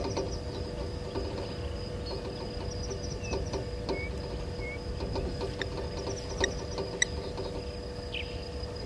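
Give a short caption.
Morning bush ambience at a waterhole.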